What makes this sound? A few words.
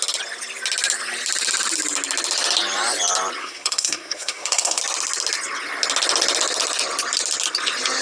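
mallet and chisel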